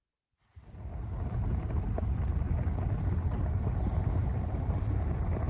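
A vehicle on the move, a steady low rumble mixed with wind buffeting the microphone. It fades in about half a second in, after a moment of dead silence.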